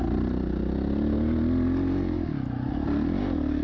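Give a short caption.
Dirt bike engine running under way, its pitch climbing and falling as the throttle is worked and gears change.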